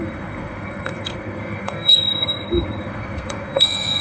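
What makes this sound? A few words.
shot timer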